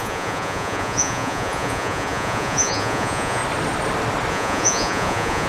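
Steady open-field outdoor ambience, with a bird giving three short high chirps.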